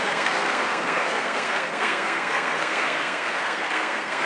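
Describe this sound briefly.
Audience applauding steadily.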